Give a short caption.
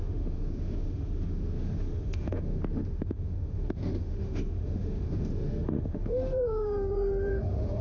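Heavy truck driving, heard from inside the cab: a steady, loud engine and road rumble.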